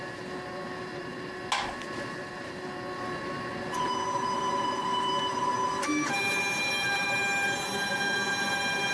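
LulzBot Mini 3D printer running, its stepper motors whining in several steady tones that shift to new pitches as its moves change, with one sharp click about one and a half seconds in.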